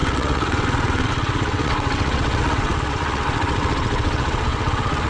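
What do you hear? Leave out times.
Trail motorcycle engine running steadily as the bike is ridden along a rough grass track, its pitch rising and falling slightly with the throttle, over a strong low rumble.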